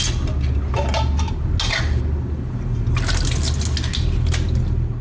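Water splashing and dripping out of a glass mason jar into a kitchen sink as the jar is tipped over, in a series of short, irregular splashes. The hard-boiled egg inside has just been shaken in water to loosen its shell.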